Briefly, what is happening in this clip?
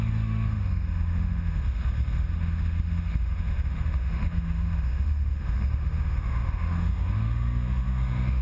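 Kawasaki Teryx side-by-side's V-twin engine, heard from on board while driving over sand dunes, its note rising and falling several times as the throttle is worked over the crests, with a steady rush of wind and drivetrain noise.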